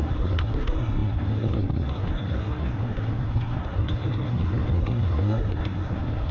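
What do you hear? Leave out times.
Wind buffeting an outdoor camera's microphone: a loud, steady low rumble with a few faint clicks.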